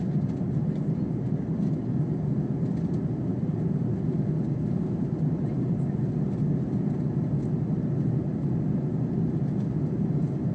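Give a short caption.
Steady cabin noise of an Airbus A330-900neo in flight, heard from a window seat: the low, even rush of airflow over the fuselage mixed with the hum of its Rolls-Royce Trent 7000 engines.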